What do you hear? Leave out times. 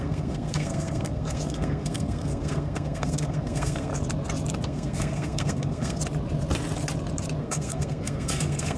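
Pokémon trading cards being slid into plastic sleeves and foil booster packs laid out on a playmat: scattered soft rustles and crinkles with a few sharper ticks, over a steady low hum.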